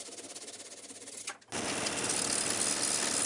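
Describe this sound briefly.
Gouge cutting into a maple log spinning on a wood lathe.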